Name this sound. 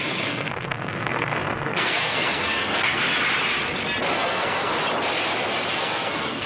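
tornado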